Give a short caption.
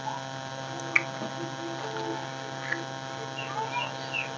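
Steady electrical mains hum at a low level, with a few faint short clicks and chirps scattered through it.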